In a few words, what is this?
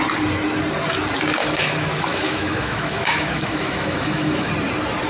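plastic packaging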